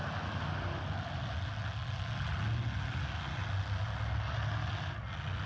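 Engines of many demolition derby cars running together, a loud, steady mechanical din.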